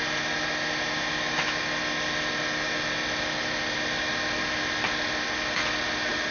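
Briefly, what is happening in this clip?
Steady hum from the running test computer and its spinning hard drive.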